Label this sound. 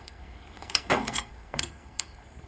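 clicks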